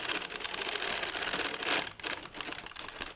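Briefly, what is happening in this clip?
Dean and Bean circular sock machine being hand-cranked through one final round, its latch needles clattering quickly in the turning cylinder as the knitting is cast off and the finished sock drops free.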